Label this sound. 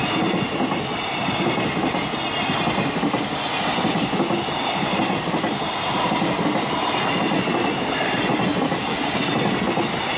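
freight train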